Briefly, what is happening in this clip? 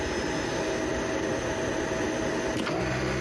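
Vacuum cleaner with a lit brushroll head running steadily on carpet.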